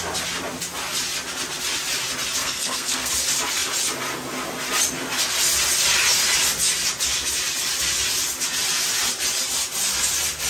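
Steady hiss of water running from a hose sprayer into a stainless steel dog-bathing tub, with hands scrubbing shampoo lather through a wet dog's coat.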